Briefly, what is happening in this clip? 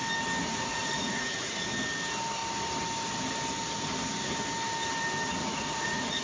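Milling spindle of a Kongsberg XP cutting table spinning at 55,000 rpm while routing 1-inch Gator foam board: a steady high whine over a rushing cutting noise, with a few brief clicks as the head moves.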